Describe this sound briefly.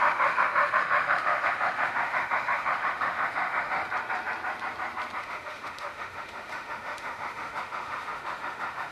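Sound decoder in a model LMS Beyer Garratt steam locomotive, playing a Wheeltappers steam sound file through the model's small speaker.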